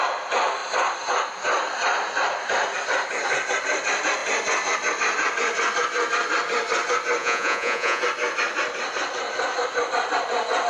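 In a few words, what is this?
model locomotive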